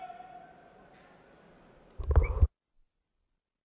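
Arena sound during a judo bout: a drawn-out, high-pitched voice-like call that fades out within the first second. Then, about two and a half seconds in, a short, very loud burst that stops abruptly, after which the audio cuts to dead silence.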